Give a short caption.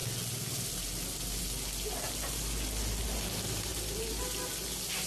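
Whole round scad (galunggong) frying in shallow hot oil in a pan: a steady sizzle with a few small pops.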